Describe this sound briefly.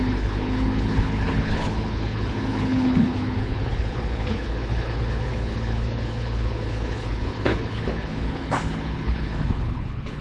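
A steady low hum from an engine idling.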